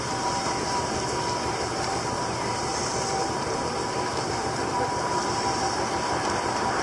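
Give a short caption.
Steady city background noise, the hum of distant traffic.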